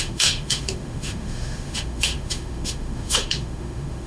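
A deck of tarot cards being shuffled by hand: a run of short, sharp card slaps and flicks at uneven intervals, the loudest about half a second in.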